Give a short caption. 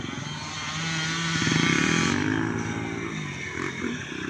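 Dirt bike and snowmobile engines revving and running at speed across ice.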